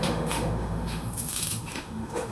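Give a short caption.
Chewing a mouthful of crunchy shredded green papaya salad.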